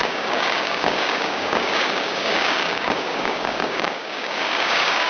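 Fireworks crackling: a dense, continuous rattle of rapid small pops and bangs, easing slightly about four seconds in.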